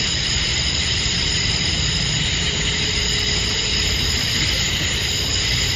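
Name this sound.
crickets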